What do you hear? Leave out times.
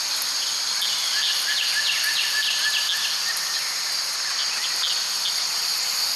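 A forest night chorus of crickets and other insects: a steady, high-pitched drone.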